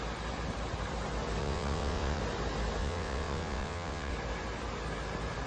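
York air-conditioning condenser running, its fan exhaust blowing up over the microphone as a steady, loud rushing rumble with a faint hum underneath.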